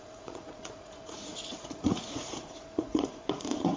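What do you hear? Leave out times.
Packing tape on a cardboard box being slit with a small blade, and the cardboard handled and its flaps pulled open: irregular scratching, ripping and sharp knocks. A faint steady hum runs underneath.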